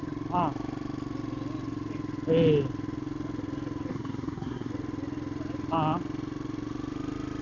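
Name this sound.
motorcycle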